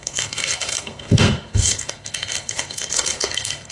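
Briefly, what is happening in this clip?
Foil booster-pack wrapper of Pokémon trading cards being torn open and crinkled by hand: a run of irregular crackling rips and rustles, with a couple of soft thumps.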